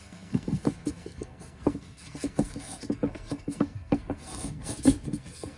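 Irregular light knocks and rubbing as a gloved hand works at the plastic Thetford RV toilet and its water supply line connection, with a louder knock about four and a half seconds in.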